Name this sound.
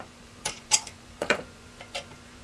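electric screwdriver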